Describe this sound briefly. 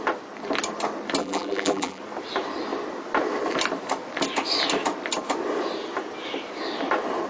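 Irregular clicks and small knocks from hand work on a motorcycle's front brake during bleeding.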